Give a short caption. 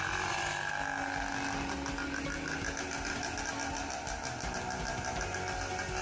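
1977 Suzuki TS100's two-stroke single-cylinder engine running as the trail bike pulls away.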